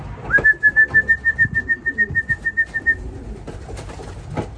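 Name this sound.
whistle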